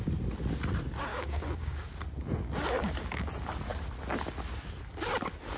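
Zipper on a fabric backpack being pulled closed in a few faint, short strokes.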